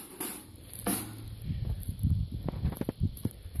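Irregular rustling and crackling of dry, matted grass being trodden and brushed, with a string of short crunches about halfway through.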